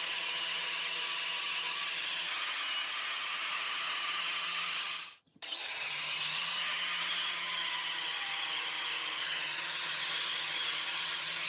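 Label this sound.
angle grinder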